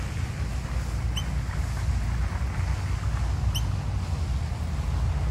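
Wind rumbling on the microphone, with a short high squeaky chirp from a bird three times, about every two seconds.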